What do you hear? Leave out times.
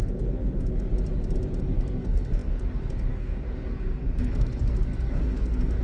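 Steady low rumble of a car driving, with engine and road noise heard from inside the cabin.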